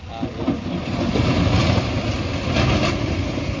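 Heavy diesel engine of a Mahindra EarthMaster backhoe loader running steadily while it works.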